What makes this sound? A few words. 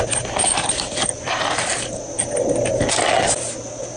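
plastic container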